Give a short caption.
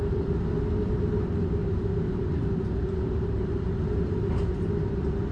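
NS DDZ double-deck Intercity train running steadily at line speed, heard from inside the driver's cab: a constant deep rumble of wheels on rail with a faint steady tone over it. A few short clicks come late on.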